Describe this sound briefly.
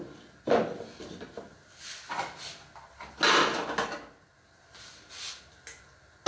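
Irregular knocks and clatters of bottles and items being handled and set into a wall-mounted bathroom cabinet with glass shelves, with a faint steady high tone in the background.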